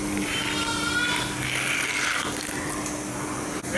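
Steel spoon scraping and scooping frozen mango ice cream in a glass bowl: a soft scraping rasp in the middle, then a single sharp clink of spoon on glass about two and a half seconds in, over a faint steady hum.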